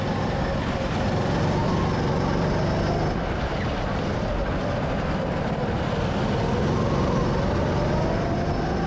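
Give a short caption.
Go-kart running at speed, heard from the driver's seat: its motor pitch climbs repeatedly on the straights and drops back into the corners, over a steady low rush of wind and driving noise.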